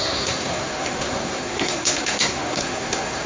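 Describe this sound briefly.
Lock pick and tension wrench working the pins inside a Keso 2000 euro cylinder: faint, irregular small metallic clicks and ticks, a few at a time with short pauses between.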